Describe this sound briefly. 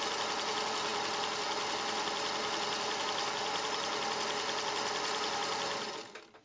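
Singer 221 Featherweight sewing machine running steadily while stitching through fabric.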